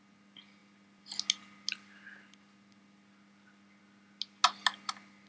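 Light clicks and taps in two short clusters as a search is typed on the touchscreen keyboards of two smartphones, a Sony Xperia Arc and a Nexus S.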